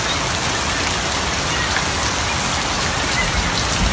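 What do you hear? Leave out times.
Steady rain falling, with a few faint short high squeaks.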